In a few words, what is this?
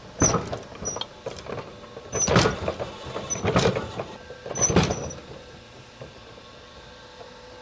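power hammer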